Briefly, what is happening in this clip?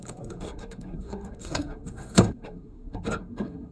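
Scattered light knocks, clicks and rustles of hands working along the edge of a Land Rover Defender's inner roof skin, fitting foam pads under the loose panel.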